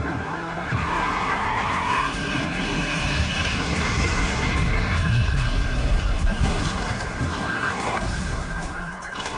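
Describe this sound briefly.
Police car sirens wailing in a fast, repeating rise and fall, over the noise of the chasing cars.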